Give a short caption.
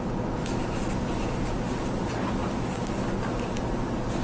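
Crochet hook working yarn in double crochet stitches: soft scratching and rustling with faint irregular clicks over a steady low hum.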